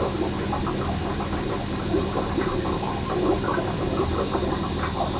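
Steady low hum and hiss with faint, irregular pattering or trickling throughout.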